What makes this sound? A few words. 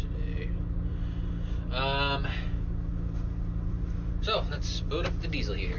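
furnace blower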